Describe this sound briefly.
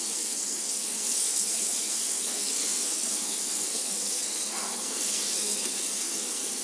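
Marinated paneer tikka skewers sizzling on a hot flat griddle pan (tawa). The sizzle starts suddenly as they go down and swells now and then.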